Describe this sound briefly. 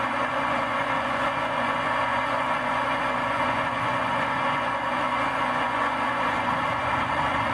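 Milling machine running steadily with a constant hum of motor and spindle while an end mill takes light facing passes on a bronze part.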